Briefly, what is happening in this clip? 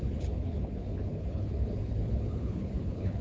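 Steady low rumble of a hybrid-electric city bus idling at the curb, mixed with street traffic noise.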